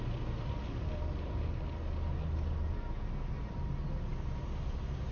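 Car engine and road noise heard from inside the cabin: a steady low rumble while driving slowly.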